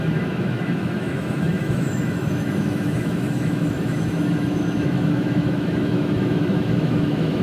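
Steady low mechanical rumble of an automatic car wash and the car's idling engine, heard muffled from inside the car, with a steady hum coming in about halfway through.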